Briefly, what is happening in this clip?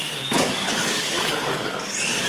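R/C monster trucks racing down a straight lane, their electric drive motors and gears whining.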